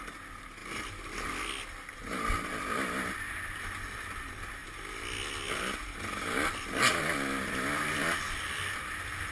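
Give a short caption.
Dirt bike engine heard from the rider's helmet camera, revving up and down over and over as the throttle opens and closes, with a steady rush of wind noise on the microphone.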